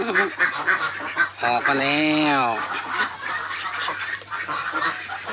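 A flock of white laying ducks calling, a continuous chatter of many overlapping short quacks, heard most plainly in the second half under a man's few words.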